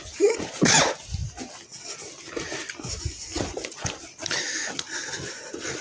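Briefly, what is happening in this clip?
Footsteps crunching in snow, with handling noise from a handheld phone.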